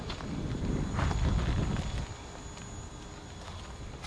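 Footsteps on pavement with a low rumble, loudest between about one and two seconds in.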